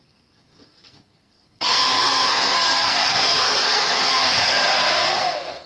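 Hair dryer switched on about two seconds in and blowing steadily, then switched off near the end, its whine falling as the fan spins down.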